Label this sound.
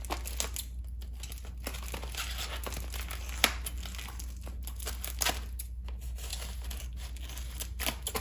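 plastic wrap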